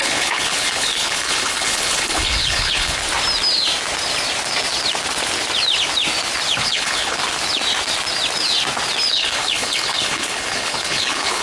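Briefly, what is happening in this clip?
A hammer knocking on the wooden pigeon house.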